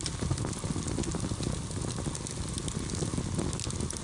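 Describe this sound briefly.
Log campfire burning, crackling with many sharp pops over a low flutter of flames.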